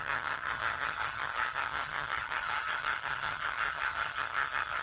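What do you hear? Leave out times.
Model train pulled by a steam locomotive running along the layout track.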